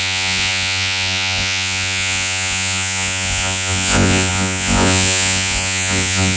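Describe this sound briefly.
Diced smoked sausage sizzling in a pot in its own rendered fat, with no oil added.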